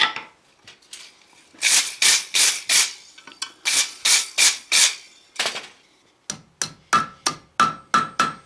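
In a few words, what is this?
hammer and anvil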